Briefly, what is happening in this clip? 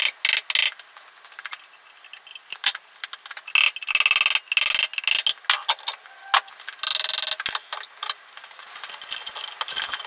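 Hand tools and metal axle parts clinking, clicking and rattling as they are handled.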